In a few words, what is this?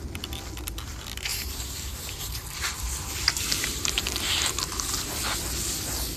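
garden hose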